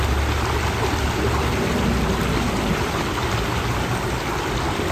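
Shallow stony creek running steadily, a constant wash of flowing water.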